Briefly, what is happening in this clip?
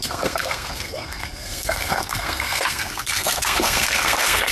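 Shallow rocky stream trickling as an even hiss.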